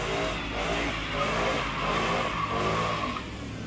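Ford Mustang's engine revving up and down about twice a second as it does a burnout, with a steady tire squeal through the middle.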